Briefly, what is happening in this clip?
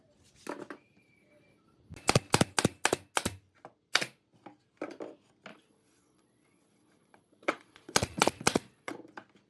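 Pneumatic nail gun firing nails into pine battens and boards: sharp shots, some single and many in quick runs of several, with short pauses between runs.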